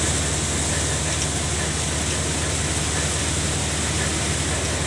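Multi-crop grain thresher running steadily with a low hum, while threshed grain pours from its outlet spout into a plastic basin as a continuous hissing rush.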